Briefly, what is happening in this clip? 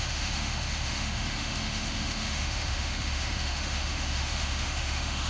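GMC bucket truck's engine idling steadily, running the hydraulics that raise the aerial boom.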